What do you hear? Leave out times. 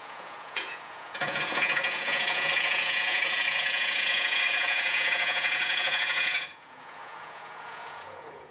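A gouge shearing green apple wood spinning on a lathe.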